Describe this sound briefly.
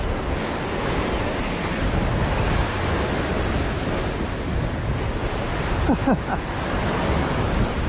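Rough sea surf breaking and washing over the rocks of a jetty, swelling and easing with each wave, with wind buffeting the microphone.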